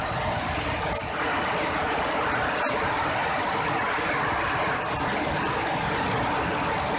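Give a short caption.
Dry coffee-bean huller driven by a small petrol engine, running steadily with a dense mechanical clatter and whir as dried coffee cherries pass through and are hulled.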